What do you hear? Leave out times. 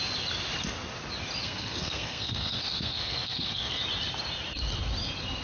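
Outdoor rural ambience of many small, high, wavering chirps from birds and insects. A few sharp knocks and some rustling and handling rumble come through.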